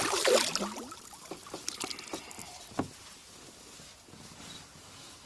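Water splashing as a fish is released over the side of a small boat and swims off, then quieter water and handling noise with a single knock against the boat about two and a half seconds in.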